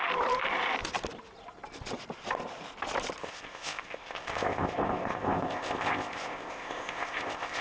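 Mountain bike clattering over tarmac, kerbs and gravel, with irregular knocks and rattles from the frame and fittings at a steady riding pace. A loud short burst of noise comes right at the start.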